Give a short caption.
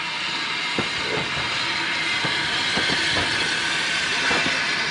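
Steam train approaching and passing, with a hiss of steam that grows steadily louder.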